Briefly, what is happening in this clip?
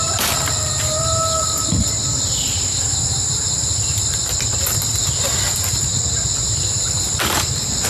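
Steady high-pitched chorus of insects.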